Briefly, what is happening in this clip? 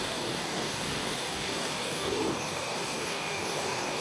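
Jet fighter engines running steadily on a carrier flight deck: a constant rush of jet noise with thin high whining tones.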